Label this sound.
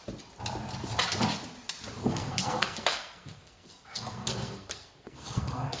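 dog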